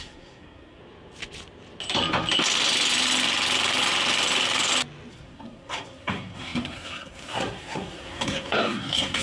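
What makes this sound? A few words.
power tool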